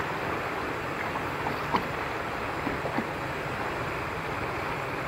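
Steady rush of river water sloshing around people standing waist-deep, with one short tap about two seconds in.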